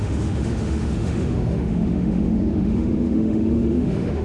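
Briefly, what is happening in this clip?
IMCA Modified race car's V8 engine, heard from inside the car, revving up and falling back again and again as it runs laps.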